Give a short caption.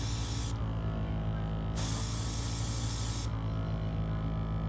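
KKMoon dual-action airbrush spraying paint.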